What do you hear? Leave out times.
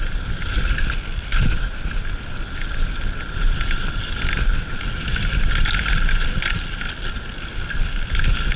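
Mountain bike ridden at speed down a dirt trail: wind buffeting the microphone over steady tyre noise, with frequent knocks and rattles of the bike over bumps.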